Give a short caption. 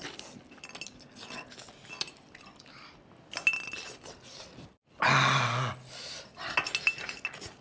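Eating by hand: chicken pieces being pulled apart and chewed, with scattered clicks and clinks against a steel bowl.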